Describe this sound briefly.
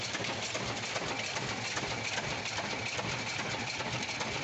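Ruston Hornsby single-cylinder horizontal diesel engine running steadily at idle.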